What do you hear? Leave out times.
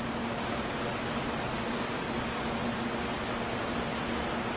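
Jet airliner engines running, a steady rushing noise with a constant low hum and no change in level.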